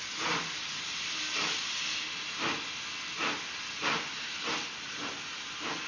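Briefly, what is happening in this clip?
1884 Cooke-built Colorado & Southern 2-6-0 steam locomotive No. 9 standing with steam hissing.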